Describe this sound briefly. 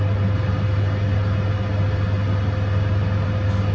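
Steady low electrical hum with a thin, faint whine above it, unchanging throughout.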